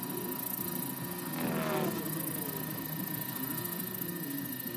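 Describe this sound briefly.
Radio-controlled scale model helicopter flying, its motor and rotor running steadily.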